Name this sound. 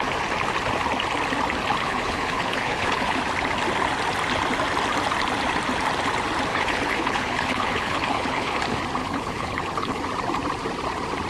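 stream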